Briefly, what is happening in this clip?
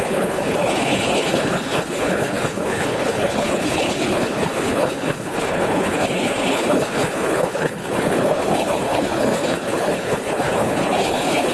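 HŽ series 1141 electric locomotive approaching with a steady hum.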